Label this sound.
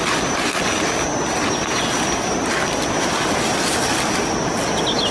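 leaf rustling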